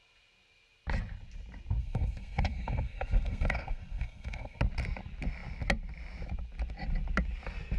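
Handling noise on the camera's microphone as the camera is gripped and turned by hand. About a second in it jumps from faint room tone to a loud rumble with frequent knocks and clicks.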